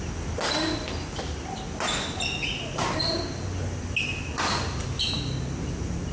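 Badminton rackets striking a shuttlecock in a rally, about five sharp hits at uneven intervals, with short high squeaks between some of the hits.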